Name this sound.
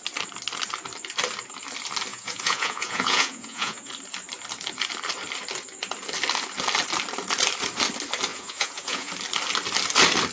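plastic bag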